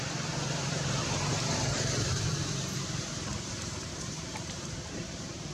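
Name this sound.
vehicle engine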